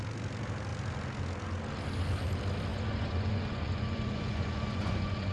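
Steady drone of Avro Lancaster bombers' piston engines, growing a little louder about two seconds in, with a higher steady tone joining.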